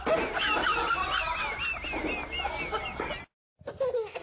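A rapid run of short clucking chirps, about four or five a second, that cuts off abruptly; after a brief silence a burst of laughter begins near the end.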